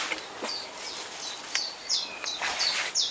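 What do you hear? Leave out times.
Plants rustling, with a few sharp snaps, as wild garlic leaves are picked by hand.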